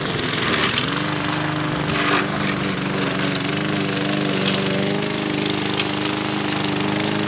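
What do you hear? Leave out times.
Gasoline walk-behind rotary lawn mower engine running steadily while cutting grass.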